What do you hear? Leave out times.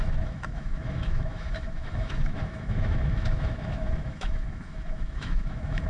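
Wind rumbling on an action camera's microphone during a steady walk, with regular footsteps and the light tap of a trekking pole on a tarmac lane. A faint thin steady whine sits underneath.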